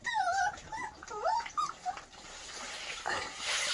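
Puppies whimpering as they eat: several short, high whines that bend up and down in pitch during the first two seconds, then faint clicks and rustling near the end.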